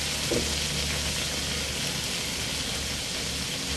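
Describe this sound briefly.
Chicken sizzling steadily in a hot steel wok as a metal spatula stirs it.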